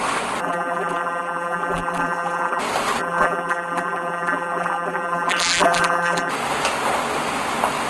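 Hands handling cork roadbed strips and tools on a model railroad layout over a steady background hiss, with light scattered clicks. About five and a half seconds in comes a brief loud burst of handling noise, followed by a few quick clicks.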